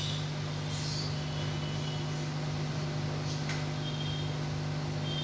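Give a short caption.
A steady low mechanical hum.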